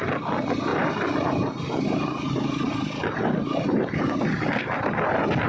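Steady, rough roar of a vehicle travelling over a loose gravel road, with wind buffeting the microphone.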